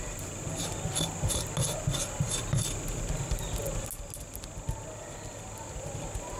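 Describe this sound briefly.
A small metal spatula scraping, clicking and tapping on a steel plate as sticky two-part epoxy is stirred and spread, in quick irregular strokes.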